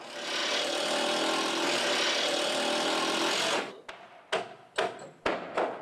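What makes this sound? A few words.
hammer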